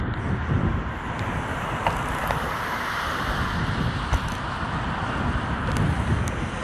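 Wind buffeting the microphone on a moving bicycle, with road and traffic noise whose hiss swells and fades in the middle, and a few light clicks.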